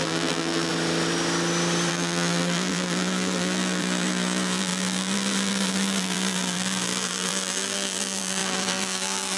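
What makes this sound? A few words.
tractor engine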